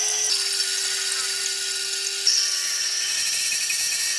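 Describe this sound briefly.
Homemade metal lathe turning a spinning metal workpiece, the cutting tool taking a cut.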